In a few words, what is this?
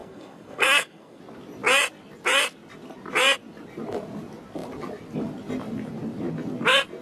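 bird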